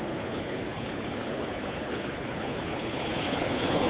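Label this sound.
ocean waves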